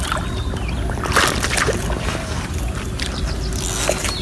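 Shallow water sloshing faintly, with two short splashes close together about one and a half seconds in and a smaller one near the end.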